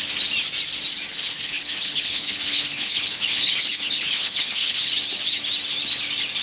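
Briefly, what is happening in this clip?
A colony of village weavers chattering and buzzing all at once, a continuous dense din of many birds.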